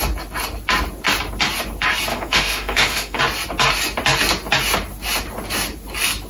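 Coax cable being wound by hand onto the antenna's coil former. It makes a regular rubbing, scraping stroke about two and a half times a second.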